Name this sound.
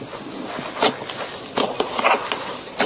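slime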